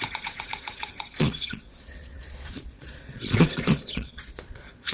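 Small single-cylinder four-stroke petrol model hit-and-miss engine running with a fast, even beat that fades out and stops about a second in. A few faint knocks follow.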